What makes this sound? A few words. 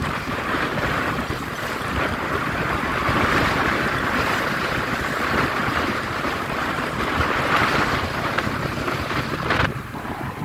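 motorcycle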